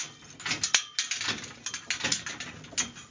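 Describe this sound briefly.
Chain harness traces rattling and clinking against the cart's shafts as a Clydesdale draught horse pulls a small wheeled lorry at a walk: a continuous, irregular metallic rattle.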